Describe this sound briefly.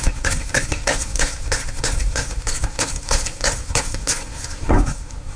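Tarot cards being shuffled and handled.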